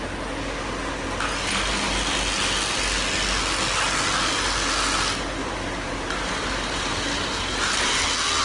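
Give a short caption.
Ridgid power tool with a scraper attachment running as it scrapes enamel off wood.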